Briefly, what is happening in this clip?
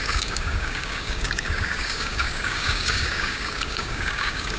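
Kayak paddling down fast river water: a steady faint rush of moving water around the hull.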